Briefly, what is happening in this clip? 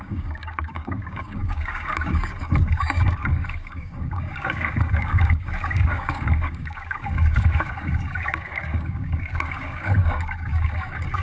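Water splashing and gurgling along the hull of a Sunfish sailboat under way, with irregular low rumbling throughout.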